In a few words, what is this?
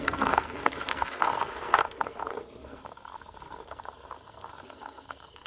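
electric scooter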